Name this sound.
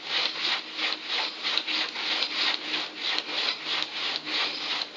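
breathing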